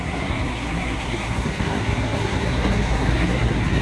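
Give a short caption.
Wind buffeting the microphone over the steady rumble of road traffic.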